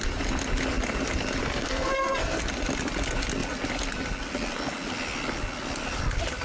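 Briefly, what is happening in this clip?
Mountain bike riding over rocky singletrack: steady wind rumble on the microphone with scattered clicks and rattles from the tyres and bike.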